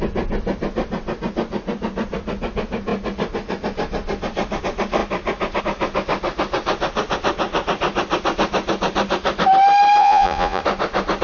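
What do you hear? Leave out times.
GWR 4500-class small prairie tank locomotive 4555 working under steam, its exhaust beats in a fast, even rhythm.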